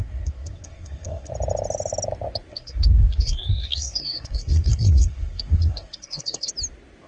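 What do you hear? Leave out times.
Small birds chirping and twittering again and again in short high calls and trills, over low thumps and scraping from a long-handled shovel on a packed-earth roof.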